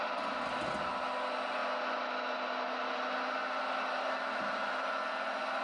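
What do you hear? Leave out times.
Steady whirring of a hydraulic RC construction model's electric motor and hydraulic pump running, with a faint low hum under it and a few soft low rumbles.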